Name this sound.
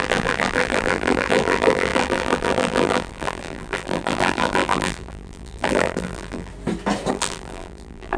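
scraping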